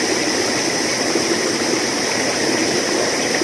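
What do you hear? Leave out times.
Steady, low rush of flowing stream water.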